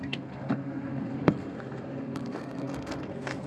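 Boat engine running with a steady low hum, with a sharp knock about a second in and a few lighter clicks.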